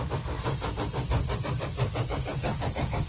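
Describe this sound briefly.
Steam-hauled train running, heard from an open carriage window: a steady low rumble of wheels on rail with rapid fine clatter and a high hiss.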